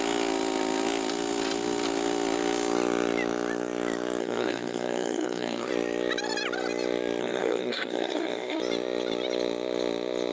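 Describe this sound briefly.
Robel petrol-engined rail drilling machine running steadily as its bit bores a hole through the web of a steel rail.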